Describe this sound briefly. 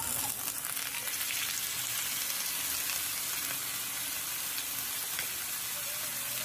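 Marinated chicken pieces sizzling steadily on a hot oiled grilling pan.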